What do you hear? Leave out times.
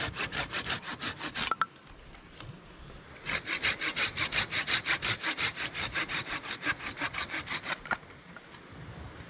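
Silky folding pruning saw cutting through a birch branch: quick, even back-and-forth rasping strokes in five bouts, with short pauses between them.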